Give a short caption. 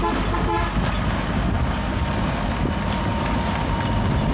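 Road traffic: bus and motorcycle engines running steadily.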